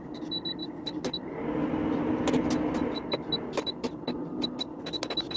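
Bokuk air cooler running, its 12 V DC fan motor giving a steady hum, while its control panel clicks and gives many short high beeps in quick runs as buttons are pressed, most densely in the second half.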